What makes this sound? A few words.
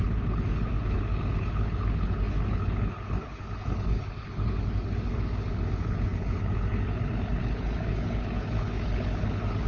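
diesel engine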